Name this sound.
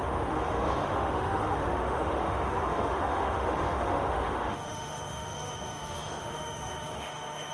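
insects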